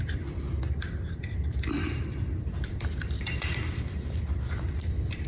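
Scattered small clicks and rubbing of plastic and rubber parts as a new electric fuel pump is pushed into the housing of a 2010 Arctic Cat TRV 700S fuel pump assembly, one click a little sharper about one and a half seconds in, over a low steady hum.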